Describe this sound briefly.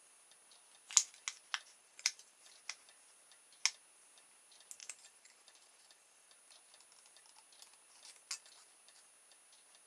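Scissors snipping through thin aluminium drinks-can sheet: scattered sharp clicks, some single and a few in quick runs, with long quiet gaps between cuts.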